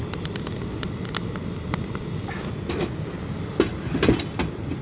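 Portable butane gas burner running with a steady roaring hiss while a damp split firewood log is held in its flame, with scattered small crackles and pops from the wet wood. A few louder wooden knocks come between about three and four and a half seconds in as the log is handled.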